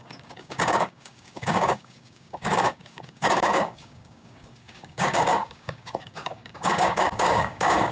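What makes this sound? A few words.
stick blender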